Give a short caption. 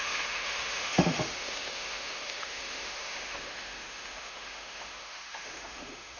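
Jackfruit seeds, small fish and onion frying in oil in a pan.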